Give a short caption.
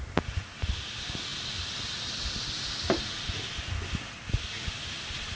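Hands pressing and turning chicken pieces in a coating of breadcrumbs and grated cheese.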